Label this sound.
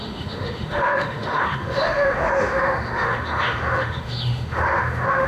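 dog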